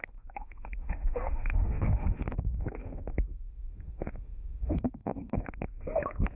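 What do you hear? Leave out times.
Muffled splashing, sloshing and knocks heard through a camera held underwater beside a hooked bass.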